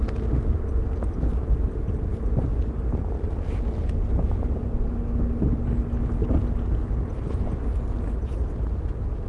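Wind rumbling on the microphone over the steady wash of an inflatable rubber boat on the sea, with a faint low hum underneath and a few small knocks.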